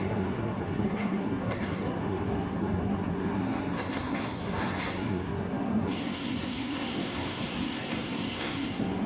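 Steady drone and hiss of workshop machinery, with a few light clinks of sheet-steel barbecue grill panels being slotted together. The hiss grows stronger for a few seconds past the middle.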